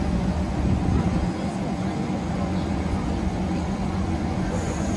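Steady hum of a Singapore MRT train standing at a station platform with its doors open, its onboard equipment running.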